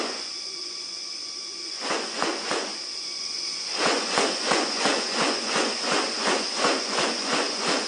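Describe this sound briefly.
Male riflebird displaying with its wings raised.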